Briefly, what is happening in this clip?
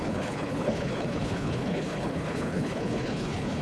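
Mixed freight cars of a manifest freight train rolling past close by: a loud, steady rumble and clatter of steel wheels on the rails.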